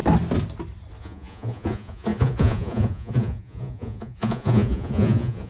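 Pinzgauer 710M's sheet-metal engine cover being lifted off from between the seats, with a series of irregular knocks and rattles as it is handled.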